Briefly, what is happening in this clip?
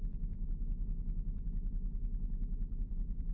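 Snowmobile engine idling steadily while the machine sits still.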